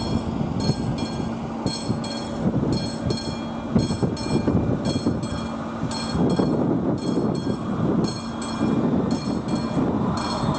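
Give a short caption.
A level crossing's classic electromechanical warning bell ringing in steady, evenly spaced strokes.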